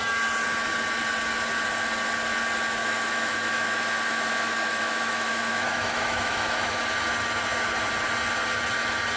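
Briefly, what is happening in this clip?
Electric heat gun running.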